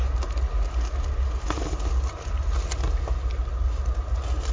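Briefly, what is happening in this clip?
Very young kittens mewing while nursing.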